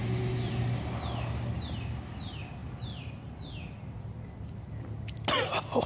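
A man coughs once, short and harsh, about five and a half seconds in, after a swig of straight vodka. Before that, a bird in the background repeats a short falling whistled note about six times.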